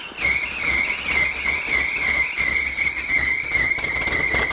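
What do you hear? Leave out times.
Toyota FJ40 Land Cruiser engine running with a loud, wavering high squeal from the front of the engine.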